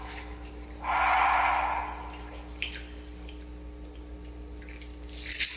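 Heavy breathing: a long breath about a second in and a sharper, hissing one near the end, over a low steady hum.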